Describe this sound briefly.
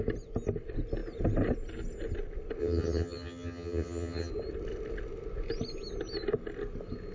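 False killer whales whistling underwater: many high, looping whistles that rise and fall, one after another, over a steady low hum.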